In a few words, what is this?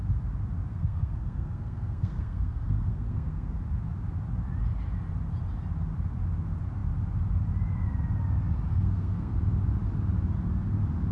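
outdoor ambience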